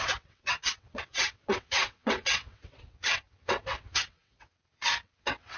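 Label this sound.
filler spreader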